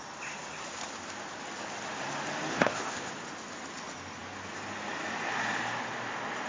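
Outdoor city-square ambience: a steady hiss of traffic noise with feral pigeons around, and a single sharp click about two and a half seconds in.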